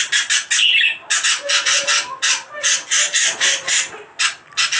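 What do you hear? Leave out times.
Hand kneading cocoa into soft butter dough in a clay bowl.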